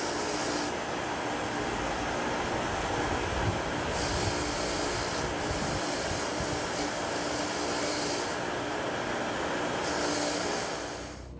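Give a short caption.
Bench grinder switched on and running steadily.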